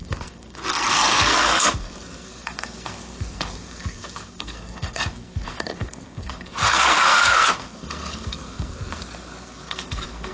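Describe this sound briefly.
Water being drawn out of a snow globe with a large plastic syringe and squirted into a styrofoam cup.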